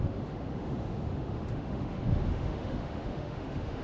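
Ocean waves breaking and washing over a rock shelf, a steady surf noise, with wind buffeting the microphone in gusts.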